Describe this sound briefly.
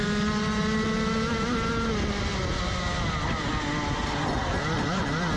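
Rotax Max Evo 125cc single-cylinder two-stroke kart engine heard onboard at full throttle, its pitch climbing steadily as the kart gathers speed.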